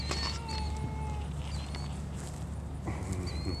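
Savannah cat giving short, high chirps, repeated several times.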